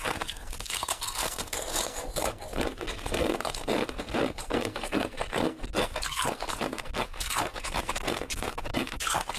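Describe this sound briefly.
Close-miked crunching of pink-dyed freezer frost and hard ice being bitten and chewed: a dense, continuous run of rapid crisp crunches.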